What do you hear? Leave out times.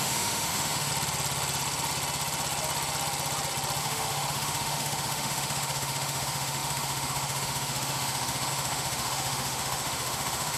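Yamaha Mio 125 scooter's single-cylinder fuel-injected engine idling steadily just after a combustion-chamber cleaning.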